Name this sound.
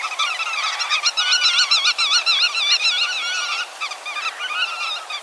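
bird flock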